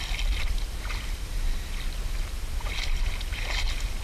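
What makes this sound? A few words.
water splashing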